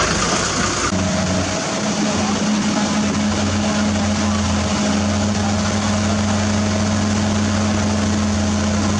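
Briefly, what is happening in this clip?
Heavy diesel engine of a Mitsubishi Fuso dump truck running steadily at idle while it stands for loading.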